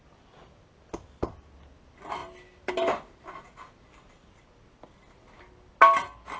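Scattered sharp clicks and metallic clanks, some ringing briefly, from a linear drain channel's steel grating being handled and an aluminium spirit level being laid across it; the loudest clanks come near the end.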